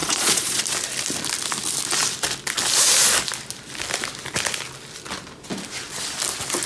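Packaging crinkling and rustling as a rolled canvas is pulled out of a white mailing pouch, with a louder rustle about two and a half seconds in.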